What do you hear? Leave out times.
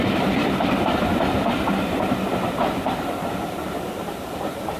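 Passenger coaches' wheels clicking in quick groups over rail joints as the tail of a train runs past.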